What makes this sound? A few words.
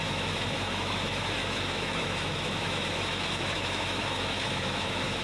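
plastic bag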